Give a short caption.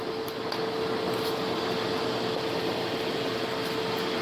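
Air fryer running: a steady fan whir with a constant hum running through it, and a few faint clicks.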